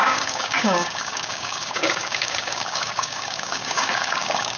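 Chicken curry gravy boiling hard in an aluminium pot, a steady bubbling and popping. Two brief sharper sounds come in the first second, and a ladle stirs the gravy near the end.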